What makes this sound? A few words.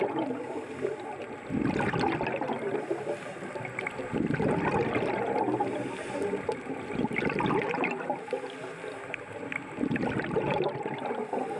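diver bubbles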